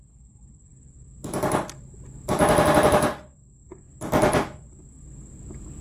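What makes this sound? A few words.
power driver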